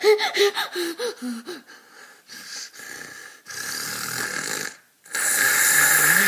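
A child making silly vocal noises: a quick string of short pitched grunts, then two long rasping, breathy sounds, the second one louder and longer near the end.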